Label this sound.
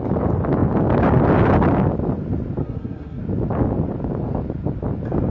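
wind noise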